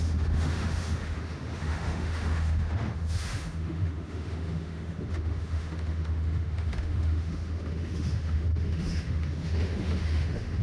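A boat's motor running at a steady low hum while under way, with water wash and wind noise on the microphone rising and falling in short swells.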